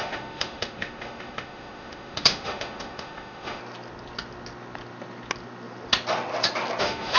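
Budgerigar chattering in its quick, scratchy warble: mumbled speech mimicry full of clicks and short squeaks, busier near the end, over a steady low hum.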